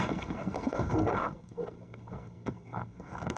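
Clear plastic clamshell packaging being handled and pried open by hand: a run of sharp clicks and crackles, a short rustle about a second in, then scattered clicks.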